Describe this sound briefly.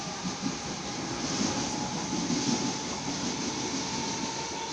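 Electric commuter train heard from inside the carriage: the wheels rumble and clickety-clack over the rails, under a thin motor whine that slowly rises in pitch.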